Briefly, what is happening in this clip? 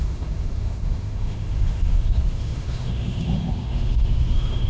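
Wind rumbling on the microphone over shallow floodwater, with light splashes and dripping as a cast net is gathered out of the water by hand.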